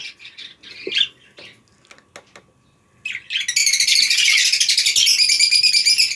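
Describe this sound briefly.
Young budgerigars calling.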